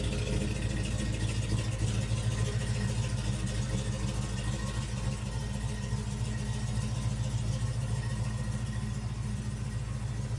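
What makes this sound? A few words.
truck engine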